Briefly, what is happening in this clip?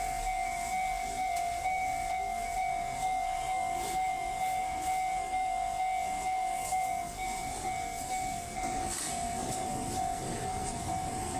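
Japanese level-crossing warning bell sounding while Enoshima Electric Railway (Enoden) trains pass.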